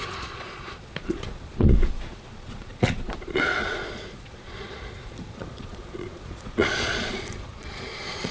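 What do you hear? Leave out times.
Handling noises as a strap is wound and pulled tight around a flint adze blade on its wooden haft: scattered light taps and knocks.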